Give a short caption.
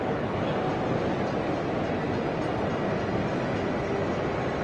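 Steady background din of a crowded motor-show exhibition hall, a dense even hubbub with no single event standing out.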